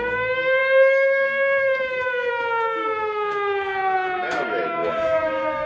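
Air-raid siren wailing: it winds up in pitch right at the start, holds, then slowly winds down.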